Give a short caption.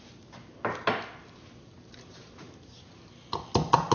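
Kitchen knife working against a plastic cutting board while skinning a trout fillet.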